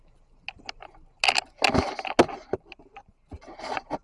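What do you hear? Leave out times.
Handling noise from a handheld camera as a person climbs out of a car: irregular rustling with a string of sharp clicks and knocks.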